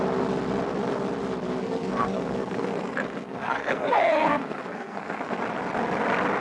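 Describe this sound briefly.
A biplane's engine droning steadily on an early sound-film track.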